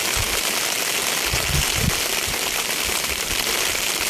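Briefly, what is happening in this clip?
Steady hiss of falling rain, with irregular low thumps now and then.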